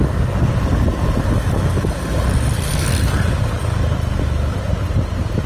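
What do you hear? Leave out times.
Steady low rumble of wind and vehicle noise from riding along a city street.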